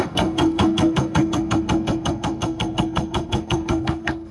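Hydraulic rock breaker on a tracked excavator hammering rock in rapid, even blows, about seven a second, over a steady hum; the hammering stops near the end.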